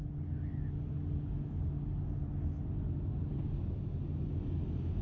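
Wind rumbling on a small action-camera microphone: a steady low rumble with no breaks.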